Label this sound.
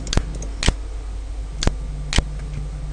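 computer mouse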